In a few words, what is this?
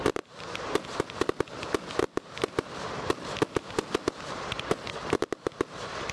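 fireworks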